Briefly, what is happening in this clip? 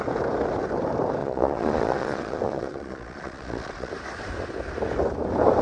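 Wind buffeting a phone's microphone while skiing downhill, mixed with the hiss of skis sliding on packed snow.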